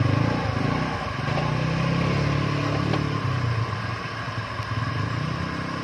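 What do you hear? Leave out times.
Boat engine running steadily, its low pitch wavering, with a constant thin whine over it. A few sharp clicks stand out.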